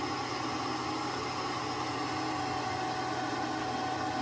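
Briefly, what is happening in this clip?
SEAFLO 4-inch 12 V in-line marine bilge blower running steadily at full speed: an even rush of air with a hum and a few steady tones through it.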